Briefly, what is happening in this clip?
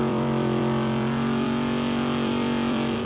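Square-body Chevrolet pickup's engine working at high revs under load while dragging a weight-transfer pulling sled.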